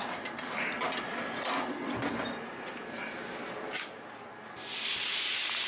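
Metal clatter of tongs and a baking pan being drawn off an oven rack: a handful of sharp knocks and scrapes, the loudest about two seconds in. From about five seconds in, a steady hiss.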